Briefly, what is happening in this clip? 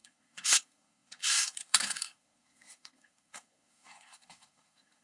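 Adhesive tape runner (a Stampin' Up! Snail) drawn along card stock in a series of short rasping strokes.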